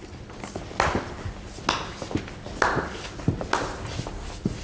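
Four sharp, evenly spaced hits, just under a second apart, each with a short ring after it, over a faint background.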